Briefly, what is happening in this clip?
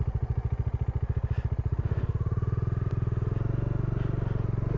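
Bajaj Dominar 400 motorcycle's single-cylinder engine running at low revs with an even, pulsing beat.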